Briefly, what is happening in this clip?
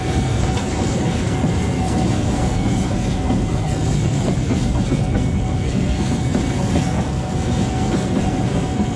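Freight train wagons rolling past close by, a heavy continuous rumble of wheels on rail, with a level-crossing alarm sounding one steady high tone.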